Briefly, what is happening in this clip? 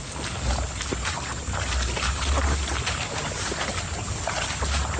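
Boots tramping through tall, wet marsh grass and shallow water, with grass swishing and irregular squelching, sloshing steps.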